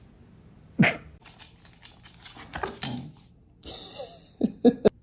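Husky giving 'silent barks': short, breathy huffs with little voice behind them. One comes about a second in, a couple more around three seconds, and a quick run of three near the end.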